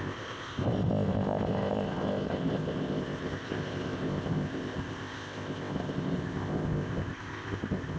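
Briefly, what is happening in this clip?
Small motorcycle engine running at low road speed while riding.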